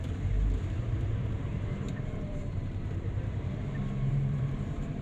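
Cat 6020B hydraulic mining shovel's diesel engine and hydraulics running under load, heard from inside its cab as the shovel swings: a loud, steady low rumble with a heavier surge about half a second in and the engine note rising briefly near the end.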